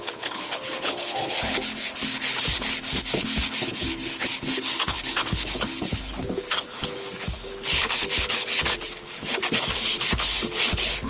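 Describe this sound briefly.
Scrub pad rubbed hard back and forth over wet varnished wood, a rapid rasping scrub, stripping varnish loosened by oven cleaner.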